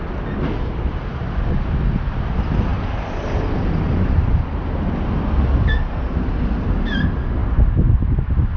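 Wind rumbling on the microphone over the steady noise of road traffic, with two short high chirps about five and a half seconds in and again a second later.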